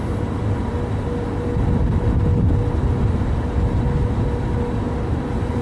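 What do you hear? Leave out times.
Electric-hauled passenger train of coaches rumbling along the tracks, a steady low rumble that builds slightly.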